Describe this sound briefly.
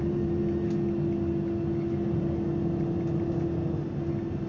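Inside an Isuzu Citibus midibus under way: the engine and drivetrain run with a steady whine over a low rumble, with road noise.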